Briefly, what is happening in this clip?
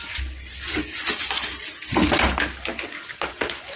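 Woven plastic bag being handled and opened: irregular crinkling and rustling with small knocks and clicks.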